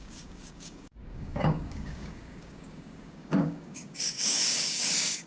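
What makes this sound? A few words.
aerosol spray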